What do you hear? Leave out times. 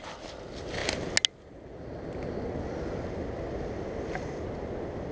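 Handling noise from a hand-held camera.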